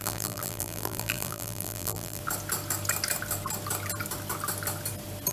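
Small metal whisk beating a milk-and-oil mixture in a ceramic bowl: quick light ticks of the wire against the bowl with liquid sloshing.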